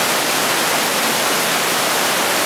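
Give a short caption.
Steady rushing of a mountain torrent and waterfalls pouring through a narrow rock gorge.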